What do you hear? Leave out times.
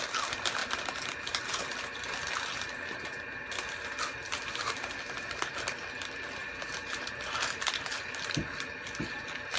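Crunchy Hot Cheetos being chewed, with the snack bags crinkling: a quiet, irregular run of small crackles and clicks.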